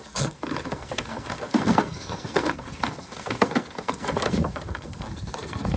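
Young goat kids bleating a few times, among the clatter of small hooves knocking on hollow plastic play furniture.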